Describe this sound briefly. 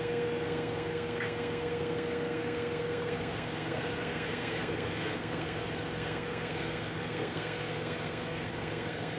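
Wet-and-dry vacuum cleaner running steadily, with a constant tone over the motor noise for most of the time.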